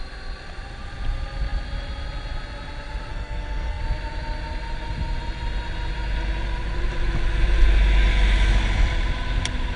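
Electric bike motor whining, its pitch climbing slowly as the bike gathers speed, then dropping out about nine and a half seconds in. Wind rumbles on the microphone throughout, heaviest a little past the middle.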